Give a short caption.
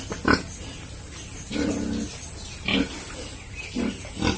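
Pigs grunting: several short, separate grunts.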